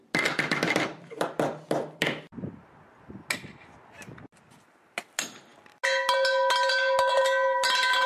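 A plastic yo-yo being battered: a quick run of sharp knocks and clatters, then a cast iron skillet bashed down on it again and again, giving loud metallic banging over a steady ringing tone for the last few seconds.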